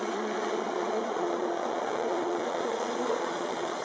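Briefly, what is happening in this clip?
JNR 485 series electric multiple unit pulling out of a station, its cars rolling past close by: steady running noise of wheels and traction motors with a low hum, slowly growing a little louder.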